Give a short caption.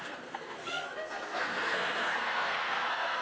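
Audience laughing, many voices at once.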